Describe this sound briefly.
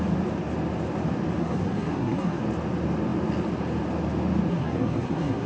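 Steady drone of a shop heater running, with a few faint clicks from wires being handled.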